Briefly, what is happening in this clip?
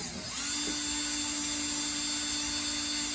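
Cordless drill spinning the guitar's tuning pegs to slacken the strings, its motor whine in three runs.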